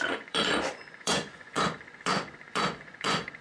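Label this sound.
hammer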